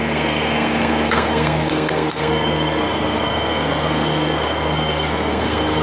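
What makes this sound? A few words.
machinery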